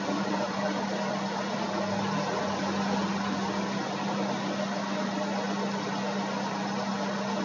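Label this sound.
boat engine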